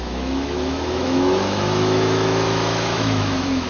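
Subaru Impreza WRX STI's turbocharged flat-four (boxer) engine free-revving while parked, heard from the exhaust. The revs climb over about a second and a half, hold high for a couple of seconds, then drop back toward idle near the end.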